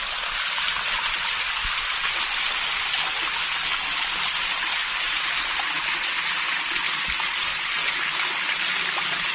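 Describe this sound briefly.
Small waterfall trickling down a rock face and splashing into a shallow pool: a steady, even rush of falling water.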